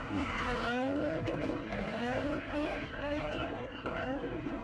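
A car's engine revving hard, its pitch rising and falling repeatedly as it slides sideways around slalom cones, with tyres squealing and skidding on the asphalt.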